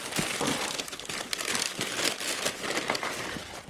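Brown packing paper crumpling and crinkling as it is pulled open by hand to unwrap a parcel, a dense irregular rustle that eases off near the end.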